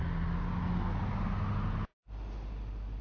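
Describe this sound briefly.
Heavy diesel engines running.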